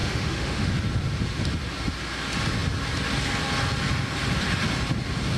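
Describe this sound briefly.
Southern Pacific diesel-electric locomotives approaching at the head of a freight train, a steady engine rumble with a thin whine on top.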